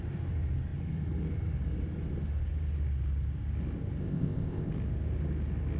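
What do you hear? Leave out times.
Snowmobile engine running steadily at speed, heard up close from aboard the sled.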